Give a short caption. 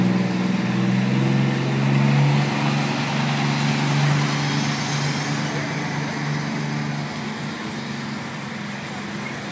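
Diesel engines of fire engines and fire trucks driving past one after another.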